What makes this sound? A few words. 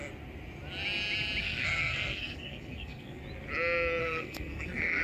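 sheep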